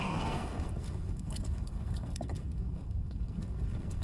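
Pliers and lure hooks clinking and rattling as a fish is unhooked: short metallic clicks scattered over a steady low rumble, with a louder rustling burst at the very start.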